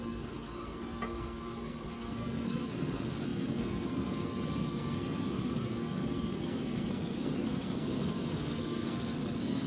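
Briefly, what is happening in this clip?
Hydraulic power unit of a horizontal scrap metal baler running steadily: the electric motor and hydraulic pump hum with a steady whine as the press's hydraulic cylinders work.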